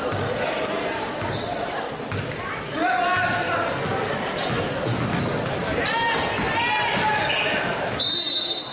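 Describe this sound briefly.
Basketball game sounds in a gym: a ball dribbling on the hardwood, sneakers squeaking and voices shouting across the court.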